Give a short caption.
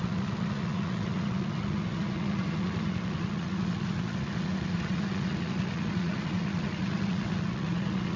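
Military-type diesel generator set, converted for diesel and natural gas dual fuel, running at a steady speed with an even, unchanging engine hum.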